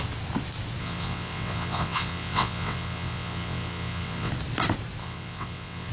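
Photo cards being shuffled by hand: a few faint, scattered clicks and taps as the card edges knock together, the sharpest about four and a half seconds in.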